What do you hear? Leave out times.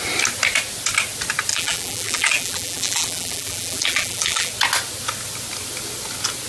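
Typing on the Yamaha CX11 MSX computer's built-in keyboard.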